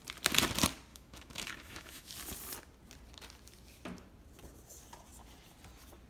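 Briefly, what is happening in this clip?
A cardboard mailer being torn open by hand.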